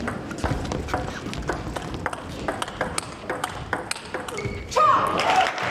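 Table tennis rally: the plastic ball clicking off rubber-faced bats and bouncing on the table, a quick uneven run of sharp ticks a few per second. The rally ends about four and a half seconds in, followed by a louder burst of noise with a short cry.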